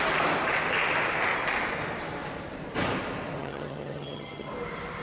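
Audience applause dying away over the first couple of seconds. About three seconds in there is a single sharp thud with a short echo, followed by quiet rink background.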